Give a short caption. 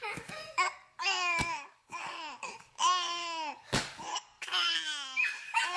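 Baby laughing in repeated bursts of high-pitched giggles, with a few sharp clicks in between.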